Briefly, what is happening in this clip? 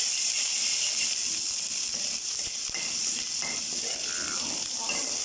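Ginger-garlic paste sizzling in hot oil in a metal karahi, stirred with a metal ladle that clicks against the pan several times.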